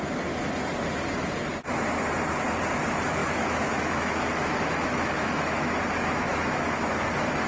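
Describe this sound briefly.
Boeing 737-800 flight-deck noise in the climb: a steady rush of air over the cockpit and engine noise, with a low steady hum underneath.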